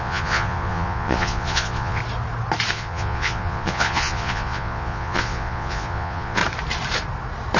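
Potatoes dropped one at a time into a plastic tub, each landing with a short knock at irregular intervals.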